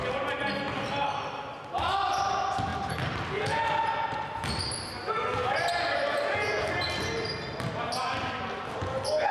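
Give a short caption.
Indoor basketball game: a ball bouncing on the gym floor, with players' voices calling out, echoing in a large hall.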